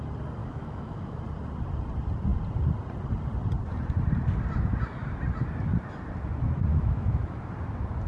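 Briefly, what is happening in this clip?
Outdoor ambience at a golf driving range: a gusty low rumble on the microphone, with a few sharp clicks of golf balls being struck.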